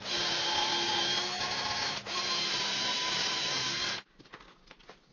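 Angle grinder's abrasive disc cutting through a rusted steel bolt, a harsh steady grinding over a motor whine. It eases off briefly twice, then stops abruptly about four seconds in, leaving a few faint clicks.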